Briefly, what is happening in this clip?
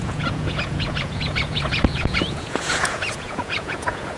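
Chukar partridge calling faintly in a run of quick, clipped clucking notes.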